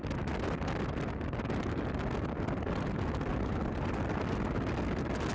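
Wind buffeting the microphone of a camera held at the side window of a moving car, over steady road and engine noise, loud and unbroken.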